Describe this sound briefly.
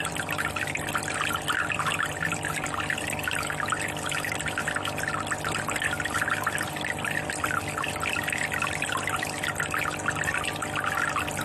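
Continuous trickle of water splashing into an aquarium from a spout, steady and even, with a faint steady hum underneath.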